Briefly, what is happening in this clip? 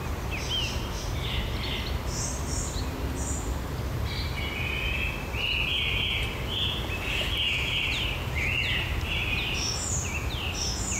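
Small birds chirping and singing, many short quick calls coming one after another, faint over a steady low outdoor rumble.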